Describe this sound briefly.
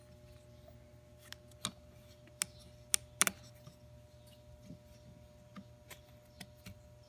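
Scattered small clicks and taps of hands and a screwdriver working a ribbed drive belt onto a metal pulley.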